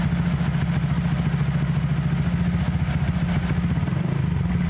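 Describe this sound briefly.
Honda PCX 150's single-cylinder engine idling steadily through a TZM Project STD SS Pro stainless aftermarket exhaust with its dB killer removed, giving a deep, mellow bass note.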